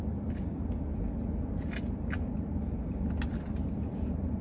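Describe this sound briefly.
Steady low hum of a parked car running, heard from inside its cabin.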